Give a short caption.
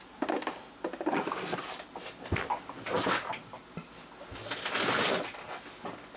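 Playing cards and card stacks being handled: scattered light clicks and taps.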